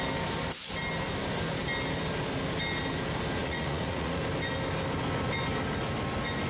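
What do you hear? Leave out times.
Amtrak GE P42DC diesel locomotive running close by, its diesel engine giving a loud, steady drone with humming tones.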